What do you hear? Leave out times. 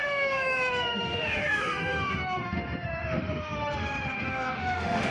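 Siren of a 1960 historic ambulance wailing.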